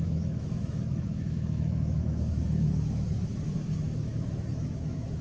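Low rumble of a distant motor vehicle, growing louder toward the middle and easing off afterwards, with faint high chirps recurring throughout.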